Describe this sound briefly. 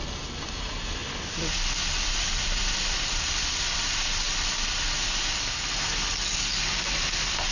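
Pork slices sizzling on a round perforated grill pan.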